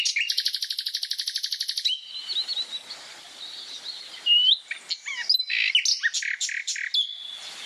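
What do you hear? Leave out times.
Several songbirds singing in woodland.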